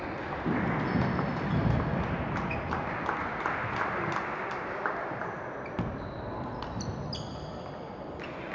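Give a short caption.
Table tennis balls clicking off paddles and the table in scattered, sharp knocks, over a steady din of voices and play from other tables echoing through a large sports hall.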